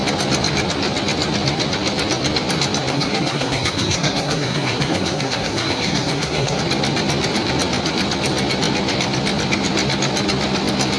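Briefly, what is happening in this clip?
Fabric-processing machine running steadily: a continuous mechanical noise with a steady low hum and a thin high whine.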